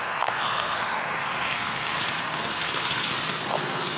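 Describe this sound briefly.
Radio-controlled model airplane coming in to land.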